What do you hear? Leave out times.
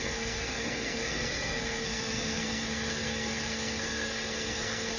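Steady electric hum with a higher whine over a faint hiss, unchanging throughout.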